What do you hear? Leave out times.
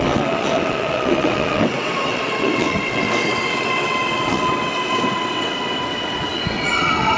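Auckland AM class electric multiple unit pulling in alongside a platform and slowing to a stop.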